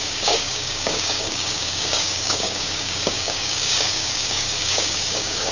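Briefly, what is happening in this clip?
Spinach and onion stir-frying in oil in a pan, sizzling steadily while a steel spoon stirs and scrapes the pan in quick, irregular strokes.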